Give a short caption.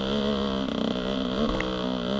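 Dirt bike engine revving up and down as the rider works the throttle over an uneven trail, the revs dropping away briefly several times when the throttle is closed.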